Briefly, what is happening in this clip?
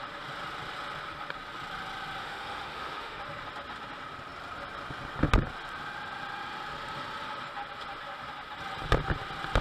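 Go-kart engine running, heard on board, its pitch rising and falling gently as the kart drives through corners. Several loud thumps cut through it.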